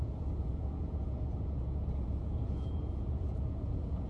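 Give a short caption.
Cabin of a Volvo B8L double-decker bus running steadily: a low drone from its Volvo D8K-350 diesel engine together with road noise, with scattered faint clicks and rattles.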